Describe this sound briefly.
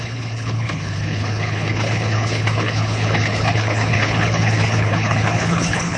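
Heavy construction machine's diesel engine running steadily.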